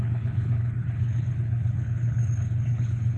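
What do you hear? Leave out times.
Loaded freight train pulling slowly away up a grade: a steady low rumble of its diesel locomotives working hard and the wagons rolling on the rails.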